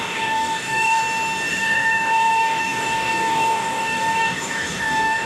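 CNC flatbed cutting table's router spindle milling ABS sheet: a steady high whine with fainter overtones above it, over a steady rushing noise.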